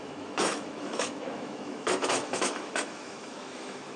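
Cutlery clinking against a plate while eating: a few separate sharp clinks, then a quick cluster of them about two seconds in.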